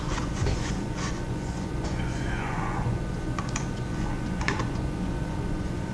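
Scattered light clicks and taps over a steady low hum, with a soft thump near the end.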